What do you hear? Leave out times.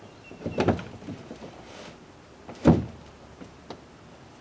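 A canoe hull knocking and sliding against the wooden 2x4 loading ramp and its steps as it is stepped up toward the roof rack.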